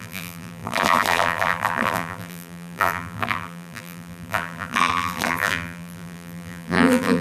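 A metal fork clinking and scraping against a ceramic bowl as chopped onions are pushed off into an enamel pot, in a few short bursts: one at the start, another around a second in and another around five seconds in.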